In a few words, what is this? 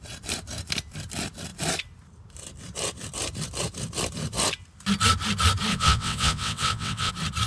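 batoning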